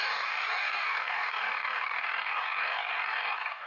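Modified RC servo spinning a lead screw that drives a counterweight along its thread: a steady gear-and-screw whir at full traverse speed, which fades and stops just before the end.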